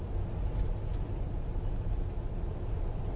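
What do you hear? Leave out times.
A car driving slowly, heard from inside the cabin: a steady low rumble of engine and road noise.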